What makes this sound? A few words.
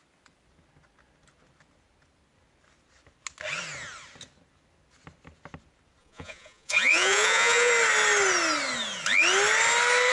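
rotary tool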